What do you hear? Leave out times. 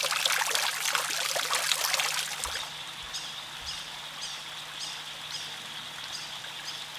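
Water trickling and dripping as it seeps over a fern-covered rock face and drips into a creek pool, a steady splashing that changes character at a few cuts.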